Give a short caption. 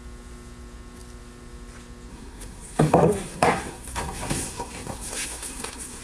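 Angle grinder with a sanding disc sanding a wooden hammer handle, in two long loud passes with a short touch before them.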